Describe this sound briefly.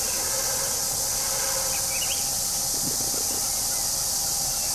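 Steady high-pitched chorus of forest insects.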